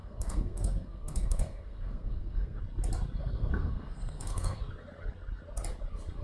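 Sharp, separate clicks from a computer mouse and keyboard at uneven spacing, some in quick pairs, as lines are picked one by one with the trim command.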